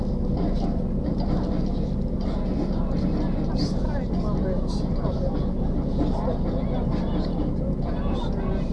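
Steady low hum of a vehicle's engine heard from inside the vehicle, with indistinct voices murmuring over it.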